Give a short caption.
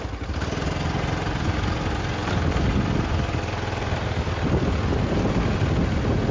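Small Honda motorbike engine running as it rides along at a steady, unhurried pace, with wind buffeting the microphone.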